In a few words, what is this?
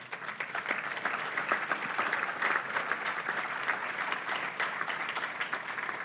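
applause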